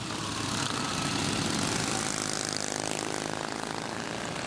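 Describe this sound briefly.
Several racing lawnmowers' twin-cylinder flathead engines running hard.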